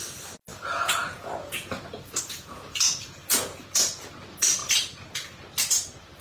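Close, wet mouth sounds of eating spicy okra soup with swallow by hand: chewing and lip-smacking, a string of short sharp smacks about two a second.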